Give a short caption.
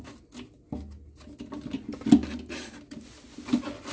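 Boxed accessories and cardboard packing being handled inside an empty glass aquarium: cardboard and plastic rustling and scraping.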